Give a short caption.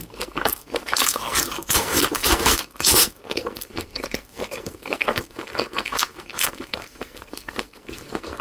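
Close-miked eating: crisp crunches and chewing through bites of fried breaded cutlet and cucumber.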